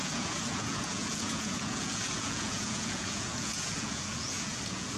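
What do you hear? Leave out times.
Steady outdoor background noise with a low rumble.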